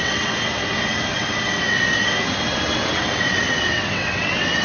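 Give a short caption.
Blade mSR micro RC helicopter flying, its small electric rotor motors giving a high whine that wavers up and down in pitch as the throttle changes, over a steady airy hiss.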